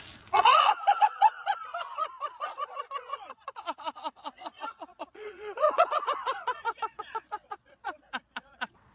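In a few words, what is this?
laughter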